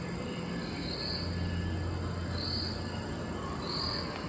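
Cricket-like insect chirps, a short chirp about every second and a half, over a low steady hum, played through gallery speakers as part of a sound installation's soundtrack.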